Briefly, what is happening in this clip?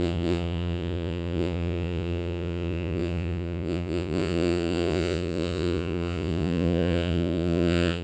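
Dirt bike engines: one idling steadily.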